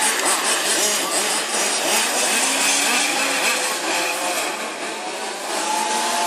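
Several 1:5 scale RC Formula 1 cars with small two-stroke petrol engines racing together. Their engines rise and fall in pitch as they accelerate and brake through the corners. One car's higher whine stands out near the end as it passes closer.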